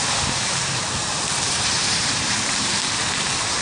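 Food sizzling in a frying pan over a wood campfire: a steady hiss.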